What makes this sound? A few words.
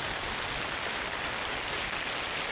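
rain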